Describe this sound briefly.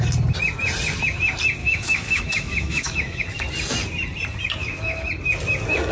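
Outdoor village ambience.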